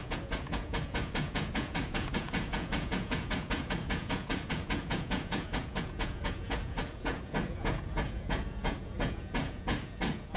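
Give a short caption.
McLaren steam road locomotive working hard on a belt-driven dynamometer, its exhaust beating fast and even up the chimney with a steady steam hiss.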